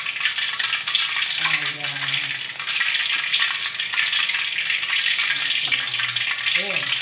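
Hot cooking oil sizzling and crackling steadily in a wok as curry leaves and spice-marinated chicken pieces deep-fry.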